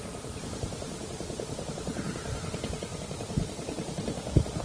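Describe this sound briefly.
A tractor engine running steadily at low level.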